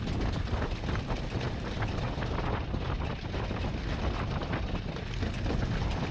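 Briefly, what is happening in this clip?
Steady rush and rumble of wind on a sulky-mounted camera moving at racing speed behind a Standardbred in harness, with a constant rattle of hooves and sulky wheels on the dirt track.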